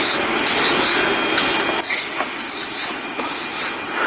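Marker pen drawing on flip-chart paper: a faint series of short, hissing strokes as a row of circles and a cross is drawn.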